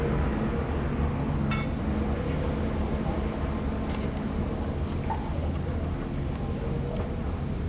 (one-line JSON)
{"title": "碧雲寺, Hsiao Liouciou Island - In the square", "date": "2014-11-01 14:47:00", "description": "In the square in front of the temple, Traffic Sound\nZoom H2n MS+XY", "latitude": "22.34", "longitude": "120.37", "altitude": "38", "timezone": "Asia/Taipei"}